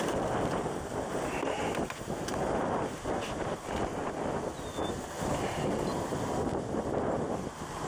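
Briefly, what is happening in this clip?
Scattered clicks and knocks from a caught catfish being handled and unhooked on a metal boat deck.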